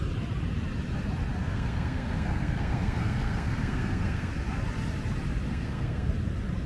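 Steady wind buffeting the microphone over the continuous wash of surf breaking on a beach.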